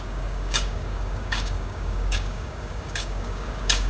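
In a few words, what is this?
hoe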